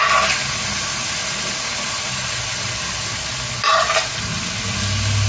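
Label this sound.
spoon and pan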